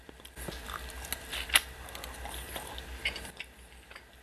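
A person chewing a mouthful of carne asada fries close to the microphone: wet smacking and a dense run of small mouth clicks, quieter for the last second.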